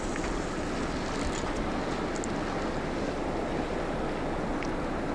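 Wind buffeting the camera microphone on an open boat at sea: a steady, dense rumbling noise, with a few faint ticks.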